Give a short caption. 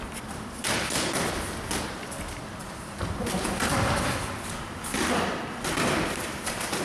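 Gloved punches landing during boxing sparring, irregular sharp smacks and thuds.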